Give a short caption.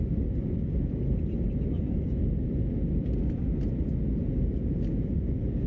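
Steady low roar of an Airbus A320-family airliner's jet engines and rushing air, heard inside the passenger cabin during the climb after takeoff.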